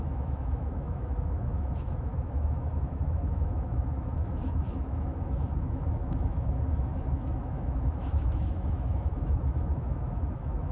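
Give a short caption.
Steady low rumble of a car's road and engine noise inside the cabin while driving. Scattered light clicks and rustles of plastic parts and cardboard being handled.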